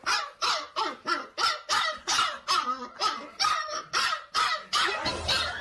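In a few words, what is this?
dog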